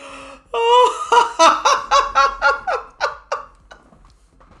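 A person laughing: a quick run of about a dozen rhythmic 'ha' bursts, fading away over about three seconds.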